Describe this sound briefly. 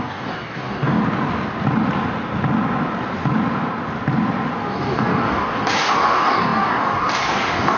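A racquetball is bounced on a hardwood court floor in a steady series of dull thumps before the serve.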